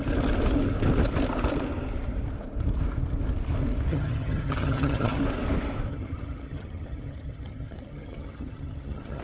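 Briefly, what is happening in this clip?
Mountain bike riding fast down a dusty dirt trail: the tyres and frame rattle over the rough ground, and wind buffets the camera microphone, with a steady hum underneath.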